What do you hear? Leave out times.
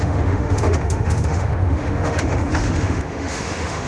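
Engine and road rumble heard from inside a moving tour bus: a steady low drone with a few small clicks and rattles.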